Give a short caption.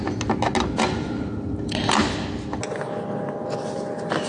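Light metallic clicks and knocks of small metal parts being handled and fitted into the feed-dog area of a Kansai Special multi-needle sewing machine. The taps are scattered.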